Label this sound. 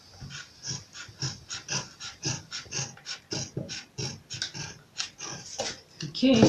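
scissors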